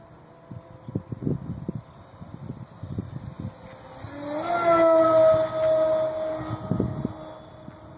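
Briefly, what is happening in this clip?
Brushless electric motor and 6x4 propeller of a small RC delta wing whining in flight.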